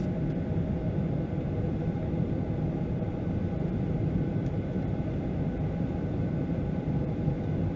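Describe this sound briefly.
Boeing 737-800's CFM56-7B turbofan engines at low taxi power, heard inside the cabin over the wing.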